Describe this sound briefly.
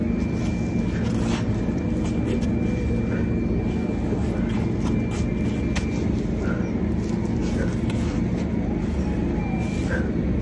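Steady low rumble of city traffic, with scattered light taps and clicks over it.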